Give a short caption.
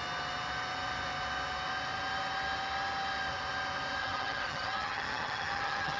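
Electric drill running at low speed, turning a reamer through the aluminium valve body's bore to ream it oversize for the actuator limit valve kit.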